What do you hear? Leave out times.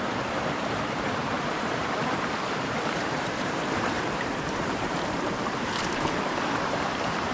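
Shallow rocky river rushing steadily over stones and small rapids.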